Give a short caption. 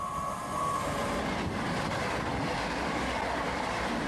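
A Virgin Trains express passenger train passes close by at speed: a continuous rush of wheels on rail and air.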